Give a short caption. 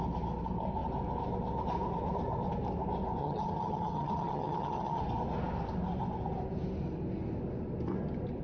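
Manual toothbrush scrubbing teeth: a steady, rapid rasping of bristles against teeth, over a constant background hum.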